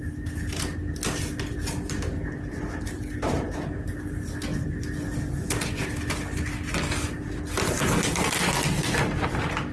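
Blue painter's tape and brown masking paper being peeled off a painted metal file cabinet: faint crackling and rustling of paper with ticks of tape coming away, busiest and loudest near the end.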